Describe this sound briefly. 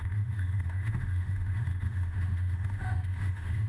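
Steady low rumble of a bicycle rolling along a road, heard through a frame-mounted GoPro: tyre and road vibration mixed with wind on the microphone, with a few faint ticks and rattles.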